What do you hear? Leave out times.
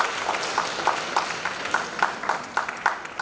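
Audience applauding.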